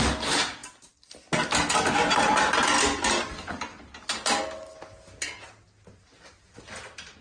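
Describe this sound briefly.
Hand tools working loose a snow blower engine's heat shield.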